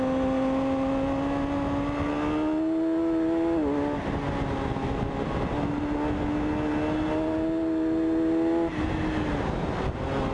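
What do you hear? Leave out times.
Racing motorcycle engine heard from the bike itself at racing pace.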